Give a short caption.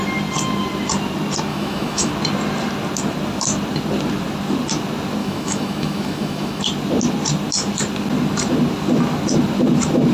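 Glitter slime being kneaded and squeezed by hand in a glass dish: scattered sharp clicks and pops.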